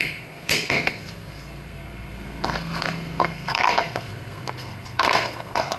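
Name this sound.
plastic case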